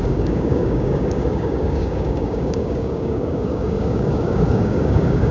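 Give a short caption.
Storm ambience: a steady low rumble of wind.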